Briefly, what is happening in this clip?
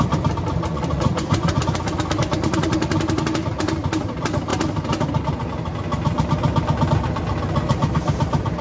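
Vintage hot-bulb tractor engine idling with a steady, rapid, even thumping beat.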